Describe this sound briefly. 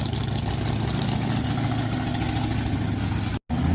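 Chevrolet Camaro's engine running as the car pulls into the garage, its pitch rising and falling with the throttle.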